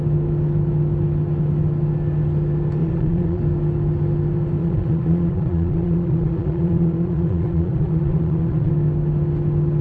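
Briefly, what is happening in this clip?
Airliner cabin noise during taxi, heard from inside the cabin: the jet engines at low taxi thrust give a steady drone with two constant low tones over a low rumble.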